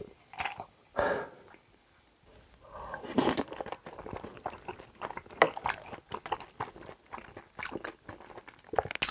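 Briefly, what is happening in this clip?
Coca-Cola poured from a can into a glass jar full of ice, fizzing, with the pitch rising as the jar fills.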